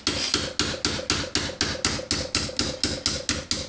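Small hammer tapping a pin punch, about four strikes a second in an even run, driving a tight pin out of the polymer frame of a Tokyo Marui M&P airsoft pistol.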